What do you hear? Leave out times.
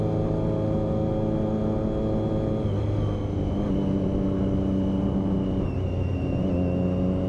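Triumph Daytona 675's three-cylinder engine running at a steady cruise while the motorcycle is ridden.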